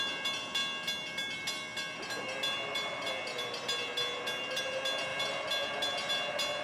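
Railroad grade-crossing warning bell ringing rapidly, about three strikes a second, each strike ringing on. This is the sign of an approaching train. A low steady tone joins about two seconds in.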